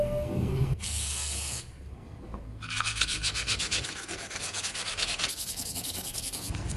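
Sandpaper rubbed by hand over a metal knife guard: a short steady rub, a brief pause, then quick back-and-forth sanding strokes, about five a second.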